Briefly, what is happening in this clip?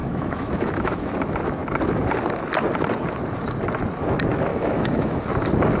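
Giant Talon 3 hardtail mountain bike being ridden over a rough trail: steady tyre noise with many sharp rattles and knocks, and wind buffeting the microphone.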